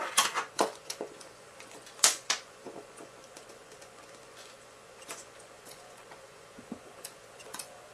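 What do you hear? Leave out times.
Fiberglass glow rod (fish tape) being worked through a small drilled hole in a wall.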